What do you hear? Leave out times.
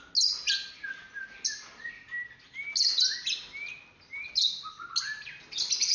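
Several caged lovebirds calling: high-pitched chirps and shrill calls in quick, overlapping bursts.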